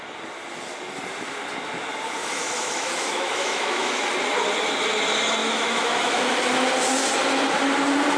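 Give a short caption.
JR West 205 series electric train pulling away from the platform: its motor whine climbs steadily in pitch as it accelerates.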